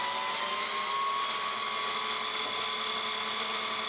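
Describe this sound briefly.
Garbage truck's hydraulic system whining steadily over the diesel engine running at raised speed while the packer panel is worked by its control lever. The pitch shifts several times as the hydraulic load changes.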